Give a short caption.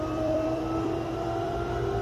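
JR Kyushu 813 series electric train's inverter and traction motors whining as it accelerates away from a station.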